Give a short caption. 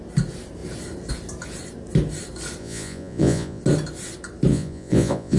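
Wooden rolling pin rolling out paratha dough on a countertop, with sharp wooden knocks as the pin strikes the counter.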